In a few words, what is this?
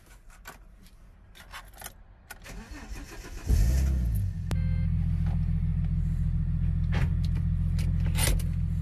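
car engine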